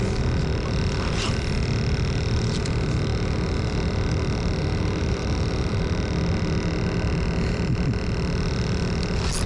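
Electric drive of a motorized fishing kayak running with a steady hum and a low rumble underneath, plus a few light clicks and a sharper click near the end.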